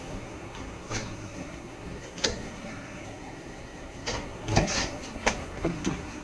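Pet rabbit moving over a duvet-covered bed: scattered soft taps and knocks, about a dozen at irregular intervals, over faint rustling of the bedding.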